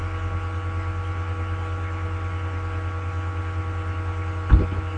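Steady electrical mains hum with a stack of steady higher tones above it, and one short low thump near the end.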